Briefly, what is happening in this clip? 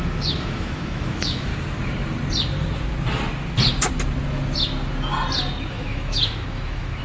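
A bird calling over and over.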